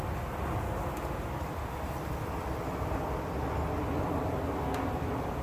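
Steady hum of many honeybees around an opened hive, over a constant low rumble.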